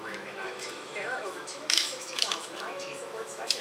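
A few light clicks and taps of drink containers handled on a table, including a plastic lemonade bottle being uncapped, under faint background talk.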